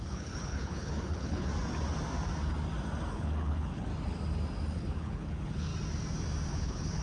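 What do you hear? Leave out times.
A large motor yacht's engines running, a steady low rumble, with a faint high whine that comes and goes.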